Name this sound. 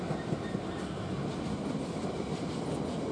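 freight train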